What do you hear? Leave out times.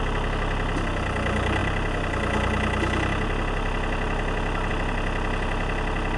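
John Deere compact tractor's diesel engine running steadily while working a backhoe.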